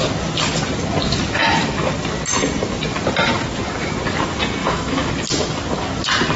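Metal fork and knife clicking and scraping against a skillet as food is cut and picked up. The clicks are light and scattered, about eight of them, the sharpest midway through.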